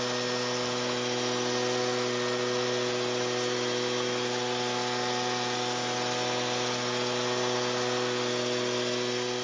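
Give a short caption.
Leaf blower running steadily at one unchanging pitch, blowing broken sheets of ice off paving slabs.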